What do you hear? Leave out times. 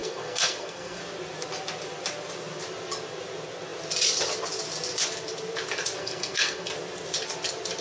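Self-adhesive faux stainless steel vinyl film crackling and clicking as it is handled and pressed by hand onto a refrigerator door, with irregular sharp snaps.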